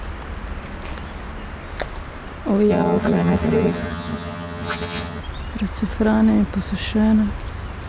small island, river Drava, Melje - river flow, steps, words